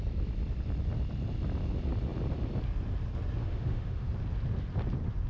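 Heavy, steady wind buffeting the microphone while riding, with a vehicle's running noise beneath it.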